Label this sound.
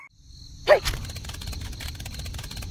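rooster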